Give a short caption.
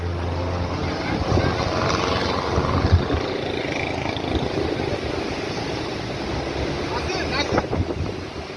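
Indus River in high flood rushing through the barrage gates as a steady roar of water.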